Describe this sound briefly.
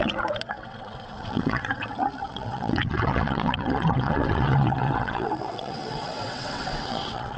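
Scuba regulator breathing heard underwater.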